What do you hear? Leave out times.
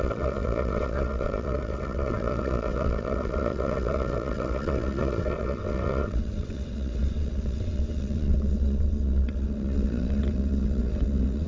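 A boat's engines running with a steady low drone.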